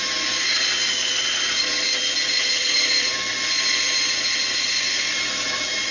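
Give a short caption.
Band saw running steadily with a constant whine, its blade cutting through a thick block of wood as it is fed by hand.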